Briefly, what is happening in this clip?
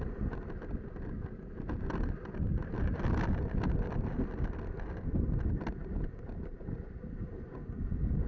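A dog sled running over a packed snow trail, heard from a camera on the sled: a steady scraping noise from the runners, with knocks and rattles as the sled bumps along.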